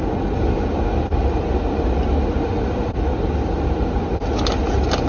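Steady low rumble of a running car heard from inside the cabin, with a few light clicks near the end.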